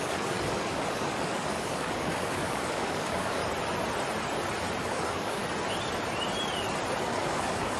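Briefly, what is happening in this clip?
Floodwater rushing steadily across a paved street, a constant even rush of water.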